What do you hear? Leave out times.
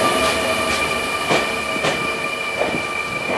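Sotetsu 9000 series electric train slowing as it arrives, its Hitachi IGBT-VVVF inverter and right-angle cardan drive giving a steady high whine that sinks slightly in pitch.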